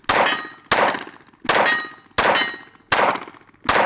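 Sig Sauer M18 9mm pistol firing six shots at a steady pace, about one every 0.7 seconds. A ringing tone hangs after several of the shots.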